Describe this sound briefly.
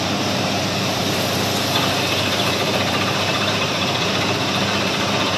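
Truck-mounted borewell drilling rig running steadily and loud, its heavy engine giving a dense, even mechanical noise with a steady low hum.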